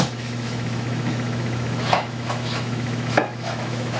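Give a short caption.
Irregular clicks and knocks of a black picture frame being handled and its backing and padding worked loose, over a steady low hum.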